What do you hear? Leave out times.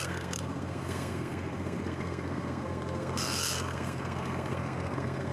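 Fishing boat's engine running steadily with a low, even throb.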